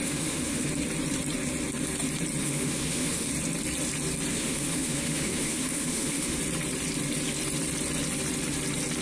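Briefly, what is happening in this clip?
Whole mackerel frying in a pan of bubbling oil.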